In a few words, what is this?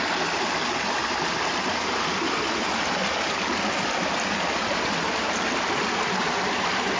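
stream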